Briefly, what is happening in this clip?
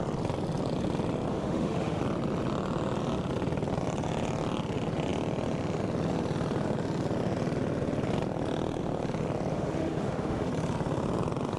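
Mini bike engines running as a pack of mini bikes rides along, the rider's own bike close by, with wind noise on the helmet microphone.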